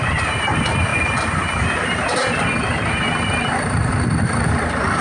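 Electric power wire shorting against an overloaded truck of paddy sacks, arcing on the ground under the truck in a steady crackle, with sharper snaps about a second and two seconds in.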